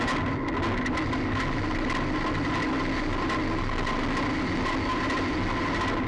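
Lada derby car's engine running, heard from inside the stripped cabin, recorded so loud that it is distorted. A steady high whine runs through it, with scattered rattles.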